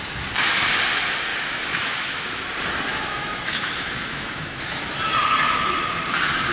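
Ice hockey play: skate blades scraping and spraying across the ice, with a sudden hissing scrape about half a second in that fades away, more scrapes later, and a short steady tone about five seconds in.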